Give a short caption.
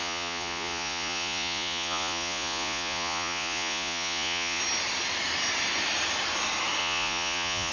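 Embraer Legacy 500 business jet taxiing, its twin Honeywell HTF7500E turbofans running at low taxi power.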